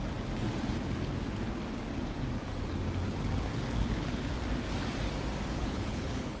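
GBRf Class 66 diesel-electric locomotive standing with its two-stroke V12 engine idling: a steady low rumble under a loud, even hiss.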